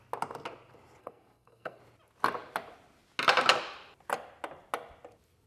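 Scattered clicks, knocks and clatter of tools and metal parts being handled, with a louder rattle about halfway through.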